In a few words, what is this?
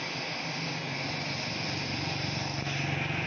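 jet engine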